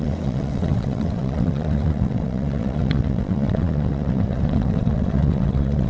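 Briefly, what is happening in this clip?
Strong beach wind buffeting the microphone as a steady low rumble, mixed with the flutter of loose pants flapping in the gusts.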